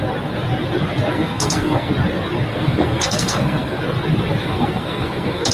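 A few sharp computer clicks, a second or two apart, with a quick cluster of two or three about halfway through, over faint room noise.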